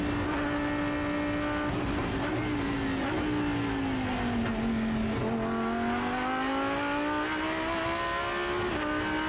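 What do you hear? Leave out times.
Lamborghini Huracán Super Trofeo's V10 racing engine at full race pace, heard from inside the cockpit.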